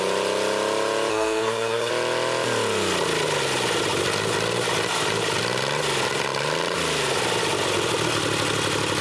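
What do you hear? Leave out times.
Homemade three-cylinder engine, built from three 5 hp Briggs & Stratton flathead engines chained together and firing evenly, running and being revved up and down several times by hand.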